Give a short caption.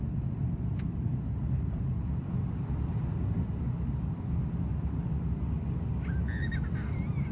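Cabin noise of an Airbus A330-300 at takeoff power: a steady, loud low roar of the engines and airflow, heard from a seat over the wing as the jet lifts off and climbs.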